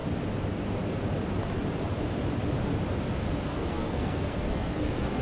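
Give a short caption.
Steady rushing background noise of a large indoor shopping centre, with a low steady hum underneath.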